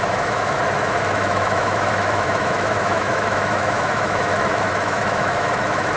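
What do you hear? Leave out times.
Milling machine running steadily with its gear cutter spinning on the arbor, a constant motor hum with no change in pitch.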